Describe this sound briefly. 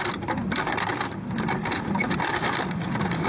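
Wind buffeting a small camera hung from a kite line, with a rapid irregular rattle and flutter from the camera rig.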